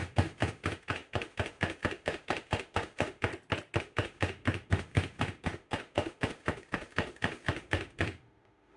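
Plunger-style hand food chopper mincing garlic: rapid, even clacks at about four to five a second as the plunger is pressed down and springs back. The clacking stops abruptly near the end.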